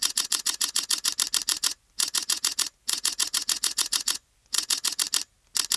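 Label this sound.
camera shutter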